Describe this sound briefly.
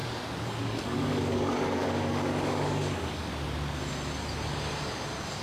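Road traffic: a steady low engine rumble.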